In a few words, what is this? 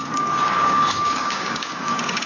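bird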